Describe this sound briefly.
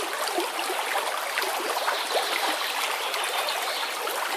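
Steady trickling and bubbling of aquarium water circulation from the tank's pump and air stone.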